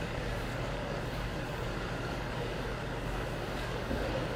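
Steady hum and rushing air noise of an indoor ice rink's machinery, with no clear individual events.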